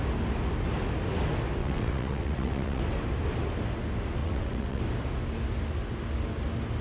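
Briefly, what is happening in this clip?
Ambience of a busy subway terminal.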